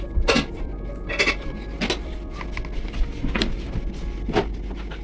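Hard plastic knocks and clicks, about six spread over a few seconds, the loudest just after the start: white PVC pipe pieces being pushed into and pulled from a PVC elbow fitting on top of an external aquarium filter canister.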